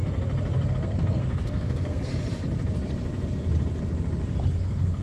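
Gulab jamun dough balls frying in hot oil in a kadhai, a soft steady sizzle that briefly grows louder about two seconds in, over a steady low rumble.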